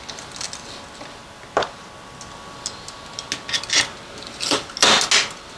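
Screwdriver and snips picking, prying and cutting at hardened potting compound inside a small metal e-bike voltage regulator housing: irregular scrapes, clicks and cracks, sparse at first and then a quick run of louder cracks, the sharpest about five seconds in.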